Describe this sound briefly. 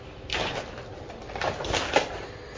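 Rustling and light clicks of small unboxed items and their packaging being handled, in several short bursts.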